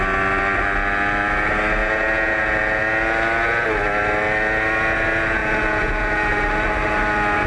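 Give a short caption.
2008 Yamaha R6's inline-four engine running hard at race pace, its pitch climbing slowly and steadily, with a few quick steps in pitch along the way.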